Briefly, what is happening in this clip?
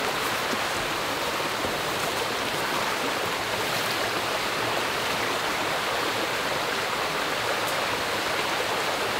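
A woodland stream running steadily, an even rushing of water with a few faint ticks.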